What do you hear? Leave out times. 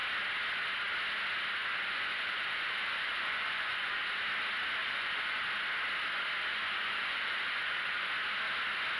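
Drone propellers and motors heard from the camera on board: a loud, steady hissing whir with a faint low hum underneath, unchanging throughout.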